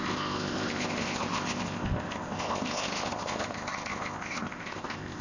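Robot vacuum cleaner running along a skirting board, its side brush sweeping small hard chips of debris into the suction with a rapid, irregular clicking and rattling over the steady motor and brush noise.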